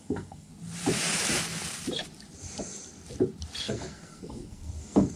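Small waves knocking and slapping against a boat's hull in uneven low thumps, the sharpest about five seconds in. Gusts of wind hiss on the microphone about a second in and again near four seconds.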